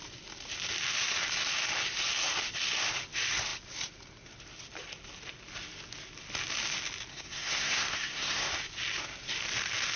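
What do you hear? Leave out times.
Brittle cornstarch crunchies being crushed, crackling and crumbling in four stretches of dense crunching, with quieter crumbly rustling between them.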